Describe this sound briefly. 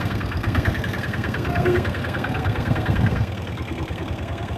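Engines of tempo three-wheelers (auto-rickshaws) running close by: a rough, fast, even pulsing with a steady low hum.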